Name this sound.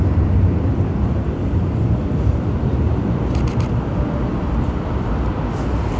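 traffic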